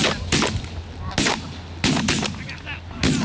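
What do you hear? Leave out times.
A flock of geese honking continuously as they come in.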